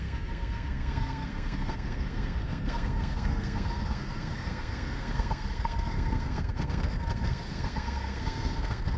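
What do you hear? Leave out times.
Jet boat running at speed on a river: a loud, steady engine and water-jet rumble with a constant high whine over it, and the rush of water past the hull.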